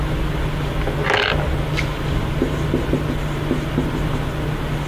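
Marker writing on a whiteboard, heard as a few faint short taps and strokes over a steady low hum. There is one short, sharper noise about a second in.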